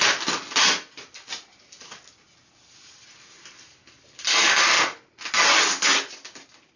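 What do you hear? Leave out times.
Clear plastic air-column packing wrap crinkling and crackling as it is handled.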